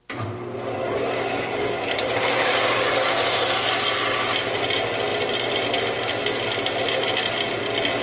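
Band saw switched on, its motor starting with a steady hum, then the blade cutting straight through a wooden board for about two seconds to take off a relief-cut piece. After the cut the saw keeps running, with light ticking.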